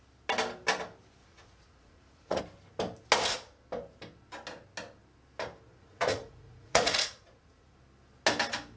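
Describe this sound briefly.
Screwdriver and pliers knocking out a concentric knockout in the bottom of a steel breaker panel enclosure: clusters of sharp metal taps, clinks and scrapes as the steel slug is struck and worked loose.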